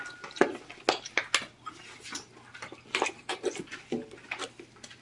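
Scattered light clicks and knocks, a few a second, of dishes and food containers being handled.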